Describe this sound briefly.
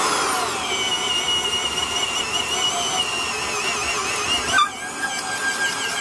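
Porter-Cable #372 half-inch drill's 3.6-amp motor driving a 1-inch auger bit into a wooden beam.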